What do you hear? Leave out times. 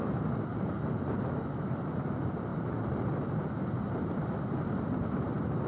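Steady loud rushing of a large waterfall, Gullfoss on the Hvítá river, pouring into its gorge.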